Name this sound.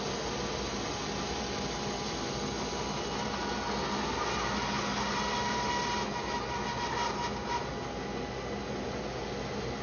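bandsaw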